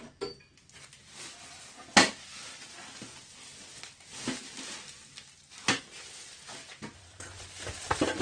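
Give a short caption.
Dishes and utensils clinking and clattering in irregular knocks.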